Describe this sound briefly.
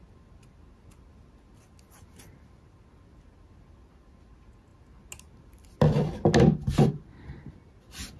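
Small metal scissors snipping thin felt.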